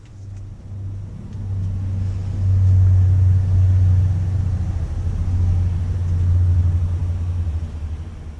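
A loud low rumble that starts suddenly, swells to its loudest in the middle and fades away near the end.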